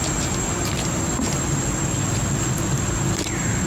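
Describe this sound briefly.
Outdoor ambience: a steady high-pitched insect drone over a low rumble.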